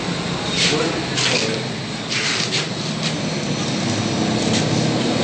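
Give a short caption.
Electric arc welding on steel, a steady crackle and hiss that breaks off briefly a couple of times, with men talking over it.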